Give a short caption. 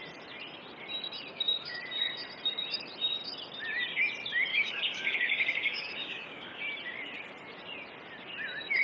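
Several birds chirping and singing, a dense, continuous run of short calls and whistles, with a thin, high, evenly pulsed note beneath much of it and a faint even outdoor hiss.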